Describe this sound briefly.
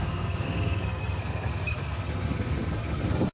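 John Deere tractor's diesel engine running steadily while the tractor drives slowly, heard close from the driver's seat.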